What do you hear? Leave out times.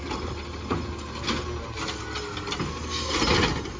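Natural-gas-powered Autocar garbage truck with a McNeilus ZR automated side-loader running while it works the curb: the hydraulic arm lifts and dumps trash carts, and air brakes hiss as it creeps between stops.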